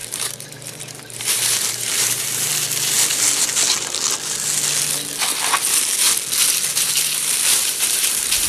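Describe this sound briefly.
Thin disposable plastic gloves crinkling and rustling in stretches as gloved hands turn and rub a hard-boiled egg.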